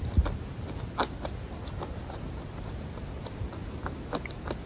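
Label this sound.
cat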